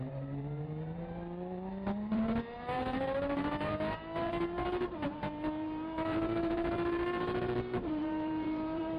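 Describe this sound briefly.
Race car engine heard from inside the cockpit, accelerating hard and loud. Its pitch climbs through the gears and drops sharply at each upshift.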